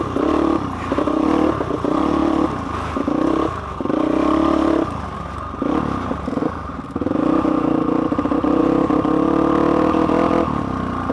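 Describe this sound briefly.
Big-bore Suzuki DR-Z440 single-cylinder four-stroke dirt bike engine running on a trail ride, its revs rising and falling with the throttle and dropping back briefly several times, picked up by the camera mounted on the bike. Clatter from the bike going over rough ground runs underneath.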